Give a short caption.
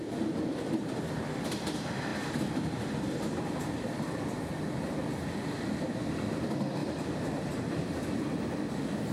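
Nishitetsu 5000 series resistance-controlled electric train running at speed, heard from inside the passenger car: a steady rumble of wheels on rail.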